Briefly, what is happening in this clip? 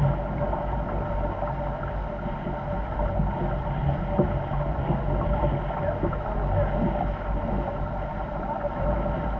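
Corsair F-24 trimaran under sail: a steady rush of water along the hulls, with wind noise on the microphone.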